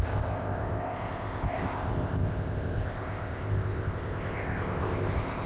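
Steady interstate highway traffic: a continuous rumble of tyres and engines, with single vehicles swelling and fading as they pass every second or two.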